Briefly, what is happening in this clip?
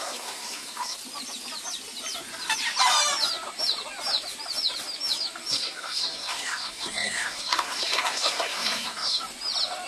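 Farmyard chickens clucking.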